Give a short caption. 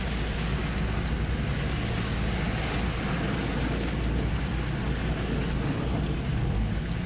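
Honda CR-V engine working hard as the car drives through thick mud, heard from inside the cabin over a steady rush of tyre and mud noise. The engine note rises and falls with the throttle, and the driver reckons the exhaust is going.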